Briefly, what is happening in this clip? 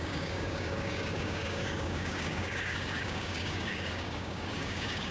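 Double-stack container train's well cars rolling past on steel rails.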